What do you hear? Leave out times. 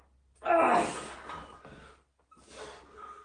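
A man breathing hard and straining through a set of lying barbell triceps extensions.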